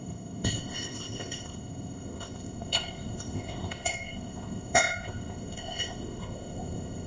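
Metal fork clinking against a ceramic plate while twirling noodles: about half a dozen sharp clinks with a brief ring, the loudest about five seconds in.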